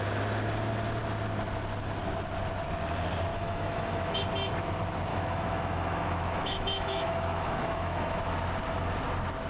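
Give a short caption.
A procession of farm tractors driving past one after another, their diesel engines running steadily, with the engine note shifting as each one passes.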